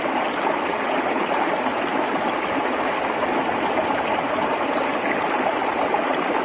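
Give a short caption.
A small rocky stream spilling over stones into a shallow pool: a steady rush of running water that never changes.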